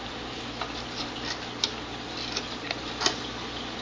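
Scattered light clicks and taps against glass from a cat playing inside a glass aquarium, about five in four seconds, the loudest a little past three seconds in, over a steady background hiss.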